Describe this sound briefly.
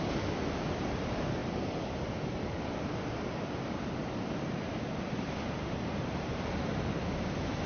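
Steady rush of surf and breaking waves, with wind on the microphone.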